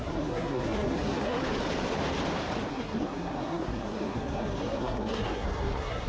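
Sea surf washing over shore rocks, a steady rushing noise mixed with wind buffeting the microphone.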